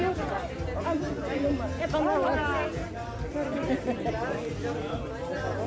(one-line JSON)
{"title": "Largo Feira, Portugal - Feira de Vale de Açores", "date": "2021-08-05 07:09:00", "description": "Percorremos a feira de Vale de Açores e ouvem-se sons: a música, as conversas e tudo misturado num burburinho.", "latitude": "40.39", "longitude": "-8.24", "altitude": "113", "timezone": "Europe/Lisbon"}